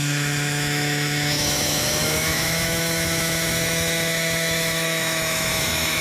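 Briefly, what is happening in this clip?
Portable fire pump's engine running flat out, a loud steady drone, as it drives water through the laid-out hoses to the nozzles.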